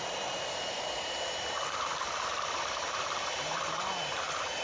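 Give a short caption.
Philips electric hand mixer running steadily, its beaters whipping a large steel bowl of raw eggs into froth. There is a continuous whirr with a high, even motor whine.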